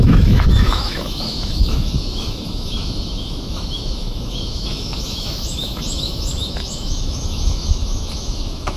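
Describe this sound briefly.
Outdoor ambience: small birds chirping over a steady high hiss.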